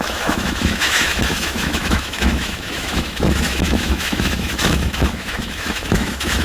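Mountain bike riding over packed, trampled snow: the tyres crunch and the bike rattles in irregular knocks over a steady low rumble.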